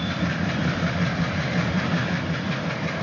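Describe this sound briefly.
Indian Railways ALCO diesel locomotives (WDM-3A class) chugging as they pull a passenger train away under power.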